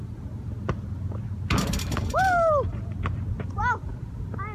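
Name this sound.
soccer ball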